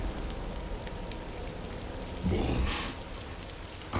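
Steady heavy rain, with a brief louder sound about two and a half seconds in.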